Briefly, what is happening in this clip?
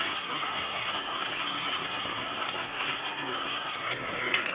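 Homemade copper-coil jet stove burning with a steady hiss under a frying pan of sizzling bacon.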